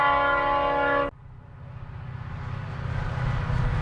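A train horn sounds a chord of several notes for just over a second and cuts off abruptly. A low rumble then builds steadily louder.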